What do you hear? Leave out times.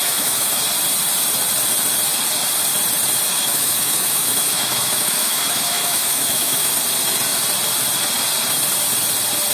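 Large vertical band saw running steadily while ripping an old reclaimed wooden beam lengthwise, a constant whining hiss with no let-up.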